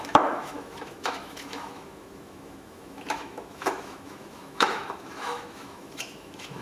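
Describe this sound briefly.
Hard plastic clicking and knocking at irregular intervals as a Chrysler Pacifica tail light assembly is handled and its bulb sockets are twisted and locked into the housing, with some rattle from the wiring harness.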